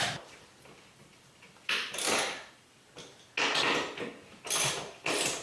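A metal articulating TV wall-mount bracket clattering and scraping in short bursts, about five times, as it is handled and set against the wall.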